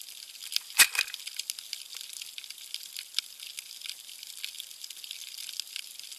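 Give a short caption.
Underwater ambience in shallow surf: a steady, dense crackle of fine clicks.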